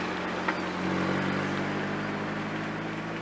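Car engine running at a steady pitch, a low drone that grows louder about a second in and then slowly fades.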